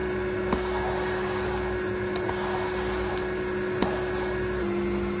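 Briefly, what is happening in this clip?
A few clicks as a brush head is fitted to the hose.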